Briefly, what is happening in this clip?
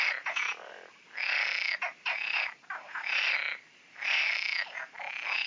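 A chorus of many European green water frogs croaking together.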